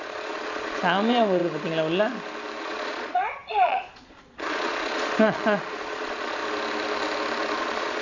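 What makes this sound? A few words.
toy motor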